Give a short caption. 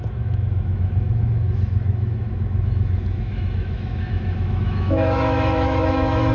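CSX freight diesel locomotive approaching, its air horn sounding two long blasts of several notes at once.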